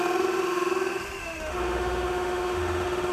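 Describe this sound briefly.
Dynabrade 64900 belt sander running, its 1 hp DC motor and belt giving a steady whine.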